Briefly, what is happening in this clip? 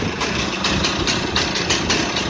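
Stihl 026 (MS 260) chainsaw's two-stroke engine idling steadily. It is still on its old air filter, which the owner blames for the saw running badly.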